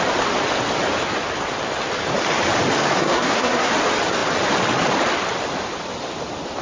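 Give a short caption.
Sea surf.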